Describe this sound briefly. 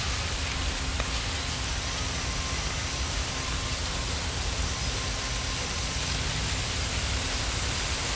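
Steady outdoor wind, an even hiss of air moving through plants, with a gusty low rumble of wind on the microphone.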